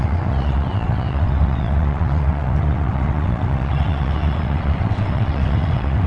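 Birds chirping, short falling chirps in runs of two or three, over a steady low rumble of wind on the microphone.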